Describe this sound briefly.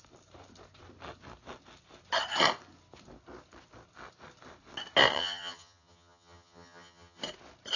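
A large knife sawing slices off a loaf of bread: a rasping back-and-forth.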